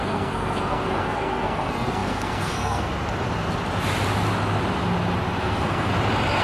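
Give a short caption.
Street traffic noise with the diesel engine of a Nova Bus LFS articulated city bus running as the bus drives through the intersection, the engine hum growing a little louder as it comes close.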